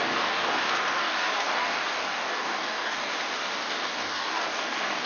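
Heavy rain pouring steadily onto a wet paved street, an even hiss with no breaks.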